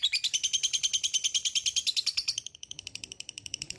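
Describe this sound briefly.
Lovebird giving its 'ngekek': long, very rapid high-pitched chattering trills in several extended bouts.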